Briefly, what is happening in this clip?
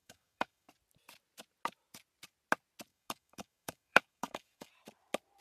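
Wooden pestle pounding red chilies in a wooden mortar.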